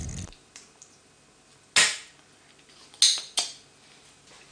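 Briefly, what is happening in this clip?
Spring-loaded solder sucker (desoldering pump) snapping as it is fired and re-cocked to pull molten solder off a battery-pack terminal tab. Several sharp clacks.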